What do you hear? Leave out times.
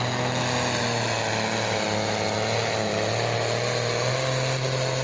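International 1066 pulling tractor's diesel engine running flat out under full load as it drags the weight sled, a steady drone with slight wavering in pitch.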